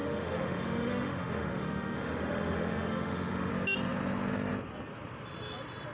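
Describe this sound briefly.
KTM Duke 125's single-cylinder engine running in city traffic, its pitch rising steadily as the bike accelerates.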